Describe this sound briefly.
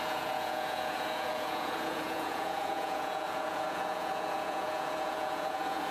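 Toolmex TUR 630M engine lathe running in low range, its geared headstock and feed gearing giving a steady mechanical hum with a few held tones.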